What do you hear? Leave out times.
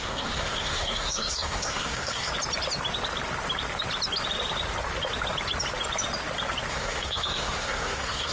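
European goldfinch singing.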